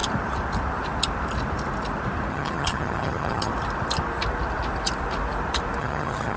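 Close-up chewing of crisp fried catfish and fries: irregular sharp crunches and mouth clicks, a few a second, over a steady background hiss.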